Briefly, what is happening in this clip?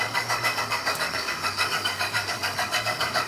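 1:24-scale model train running on its track.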